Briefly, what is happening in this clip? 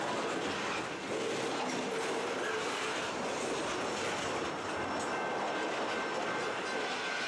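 Freight train rolling past loud and steady, its boxcars and lumber-loaded centerbeam flatcars clattering over the rail joints.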